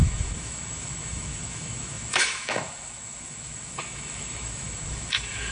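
TenPoint Viper S400 crossbow firing a bolt: one sharp, loud crack of the string releasing, followed about a third of a second later by a fainter smack as the bolt strikes a foam deer target 40 yards downrange. A short click comes a few seconds later.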